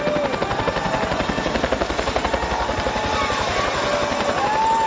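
Boeing CH-47 Chinook's tandem rotors beating in a rapid, steady chop as the helicopter hovers low and settles onto the ground for landing.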